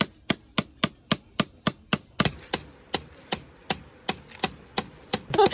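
Tent peg being driven into gravel ground with a metal-headed peg hammer: a steady run of sharp strikes, about three a second, each with a faint metallic ring.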